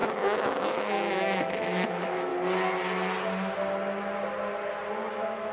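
Race car engines running on the circuit, a steady drone with a hiss of noise over it.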